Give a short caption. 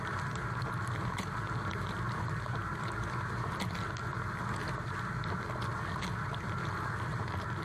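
Dishwasher wash cycle heard from inside the tub through a waterproof camera housing: water spraying and splashing over the dishes on top of the pump motor's steady hum, with scattered sharp ticks.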